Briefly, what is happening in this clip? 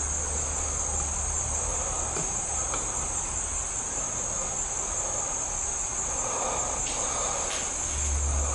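Steady, high-pitched chorus of insects droning without a break, with a few faint clicks of steps on the floor.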